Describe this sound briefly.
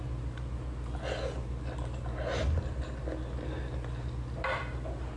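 Soft eating sounds: fingers picking through shredded chicken and quiet chewing.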